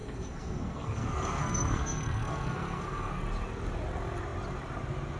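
Steady low rumble of a road vehicle running close by, swelling slightly in the middle, with a few faint high chirps.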